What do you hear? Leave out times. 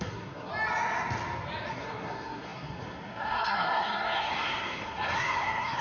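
Volleyball rally in a gymnasium.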